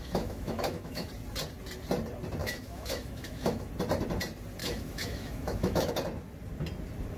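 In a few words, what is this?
wok stir-frying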